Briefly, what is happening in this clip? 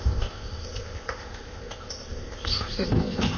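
Table tennis ball clicking sharply and irregularly off bats and table, with short high squeaks between the clicks.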